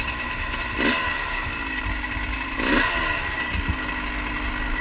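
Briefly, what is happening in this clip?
Dirt bike engine running while being ridden off-road, its pitch rising and falling over and over with throttle changes, with scattered knocks and rattles from the bike on the rough trail.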